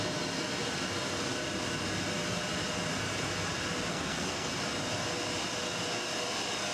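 Steady, loud, fan-like whir of the running equipment in an EP20 electric locomotive's machine room, with several steady tones running through it.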